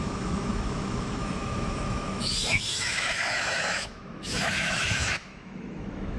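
Compressed-air blow gun blasting aluminum chips off a CNC mill's vise in two bursts, the first about a second and a half long starting just over two seconds in, the second about a second long, over a steady machine hum.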